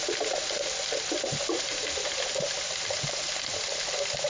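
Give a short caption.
Muffled underwater noise through a camera's waterproof housing: water rushing and sloshing past with irregular knocks and clicks over a steady hum.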